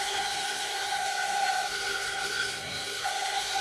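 Countertop blender motor running with a steady whine as it blends a thick mix of fruit, pretzels, barbecue chips and tomato paste. Its pitch sags about three seconds in, then picks back up.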